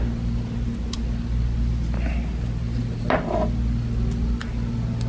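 Small precision screwdriver backing tiny screws out of a DJI HD FPV camera housing: faint light ticks and one sharp click about three seconds in, over a steady low hum.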